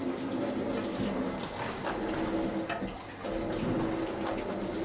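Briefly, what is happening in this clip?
Kitchen tap running into a sink during washing up, with scattered light clinks of utensils.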